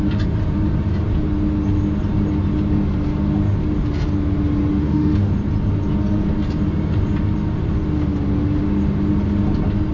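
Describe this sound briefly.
Tigercat 610E skidder's diesel engine running steadily under work, with a few sharp clicks now and then.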